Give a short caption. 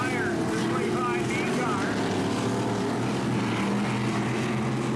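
Several dirt-track stock car engines running together as the cars circle the oval, their pitch rising and falling as they speed up and back off.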